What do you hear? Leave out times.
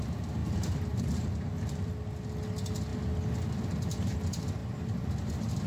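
Scania N94UB single-decker bus's diesel engine running as the bus drives, heard from inside the passenger saloon, with rattles of the body and fittings and faint whining tones that slide up and down.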